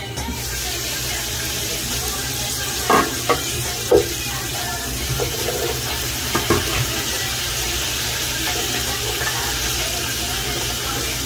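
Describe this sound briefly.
Pots and utensils clinking and knocking.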